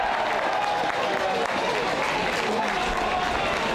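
Football crowd applauding and cheering a goal, with voices shouting over the clapping.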